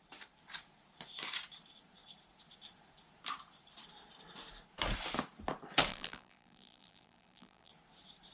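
Tissue paper and a cardboard box rustling as they are handled, with scattered light clicks and a couple of louder thumps about four and a half and five and a half seconds in.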